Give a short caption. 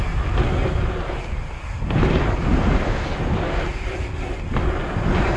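Wind rushing over the microphone of a camera on a moving bicycle, with the rumble of tyres on asphalt.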